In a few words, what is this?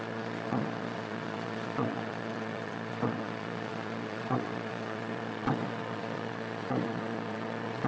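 drum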